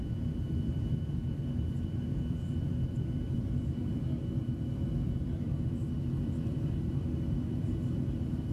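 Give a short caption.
Cabin noise of a Boeing 737-700's CFM56-7B turbofan engines climbing out after takeoff, heard from inside over the wing: a steady low rumble with a few steady hum tones on top.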